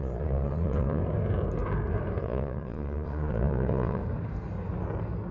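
Steady rumbling roar of a distant jet aircraft in flight, swelling and easing slightly over the seconds.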